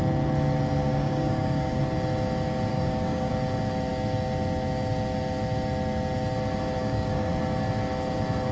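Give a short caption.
Steady rumble of Airbus A350 cockpit noise during a go-around climb.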